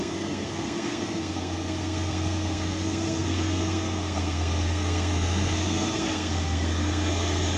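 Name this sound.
truck engine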